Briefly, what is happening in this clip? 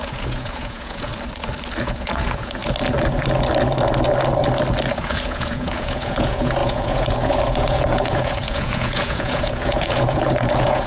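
Mountain bike rolling over a dirt and gravel road: tyres crunching on loose stones.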